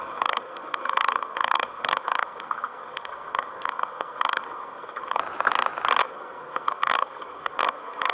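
Irregular sharp clicks and rattles, about one or two a second, as a car rolls slowly over a rough lane, over faint steady road noise.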